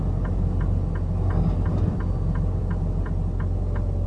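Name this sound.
hazard flasher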